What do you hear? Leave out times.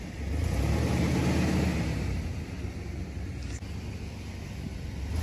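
Chevrolet OBS W/T 1500 pickup engine running, revved up and let back down several times.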